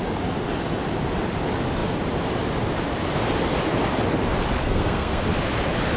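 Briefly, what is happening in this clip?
Surf washing and breaking over a rocky reef shelf, a steady dense rush of water, with wind buffeting the microphone.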